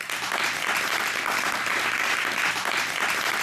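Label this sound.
applause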